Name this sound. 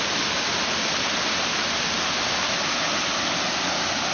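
stream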